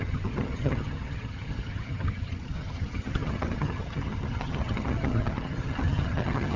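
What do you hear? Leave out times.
Mountain bike rolling down a dirt singletrack, heard from a handlebar-mounted GoPro: wind rumbling on the microphone, tyres on loose dirt and the bike rattling over bumps.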